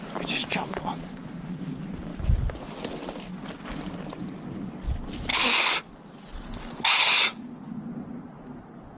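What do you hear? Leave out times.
Crunching and rustling of someone moving through snowy brush, with scattered low thumps.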